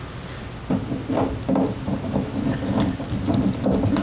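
Hand screwdriver driving a small screw into the metal rear cover of a LaserDisc player: a run of uneven clicks, knocks and scrapes starting about a second in.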